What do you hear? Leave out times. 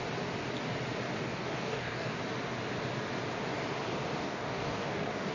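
Steady rushing of a fast-flowing river, the Rur, running over rocks in a stone channel between houses.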